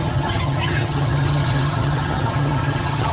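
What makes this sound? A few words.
traffic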